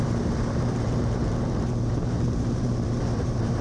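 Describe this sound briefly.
Motorcycle engine running at a steady cruising speed, holding one even pitch with no revving or gear changes, over steady wind and road rush.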